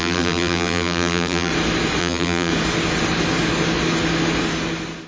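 Steady whirring hum of a powered-up, partly disassembled Sony Vaio laptop. It cuts out briefly near the end.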